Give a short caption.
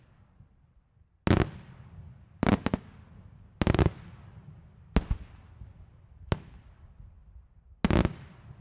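Daylight fireworks.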